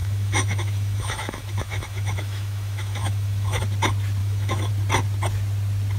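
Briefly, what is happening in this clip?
Glass dip pen's glass nib scratching across paper as words are handwritten, in short strokes that come in quick clusters, over a steady low hum.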